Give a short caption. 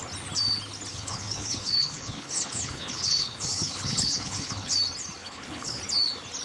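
Mountain white-eye (pleci montanus) singing.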